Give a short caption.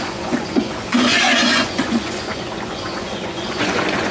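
A metal spatula scraping and stirring egg curry in a large metal kadai.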